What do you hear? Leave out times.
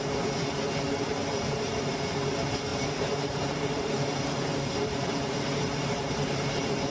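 E-2D Hawkeye's twin turboprop engines running steadily on a carrier deck before a catapult launch, with a constant propeller drone.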